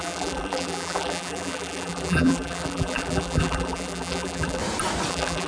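A few knocks and thumps over quiet room noise. The loudest comes about two and a half seconds in, with another sharp knock about a second later.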